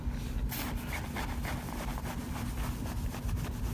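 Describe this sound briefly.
Oven-baked cornstarch chunks crunching and crumbling as a plastic utensil scrapes and pokes through them.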